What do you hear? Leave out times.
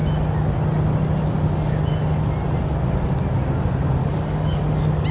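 Steady low hum of a distant engine under a constant wash of outdoor noise.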